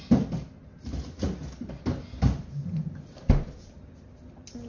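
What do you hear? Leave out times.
Metal spoon and chopsticks knocking and scraping against a soup bowl as a child eats.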